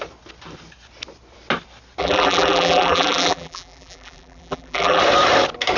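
Drill press boring holes in a wooden workpiece: two drilling passes of about a second and a half each, the second running on past the end, with small knocks and clicks between them as the piece is repositioned.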